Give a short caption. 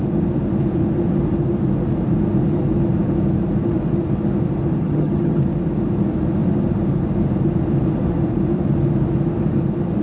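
Steady in-cabin noise of a Boeing 737-800 in flight: a low, even drone of its CFM56 turbofan engines mixed with airflow rushing past the fuselage, heard from a window seat behind the wing.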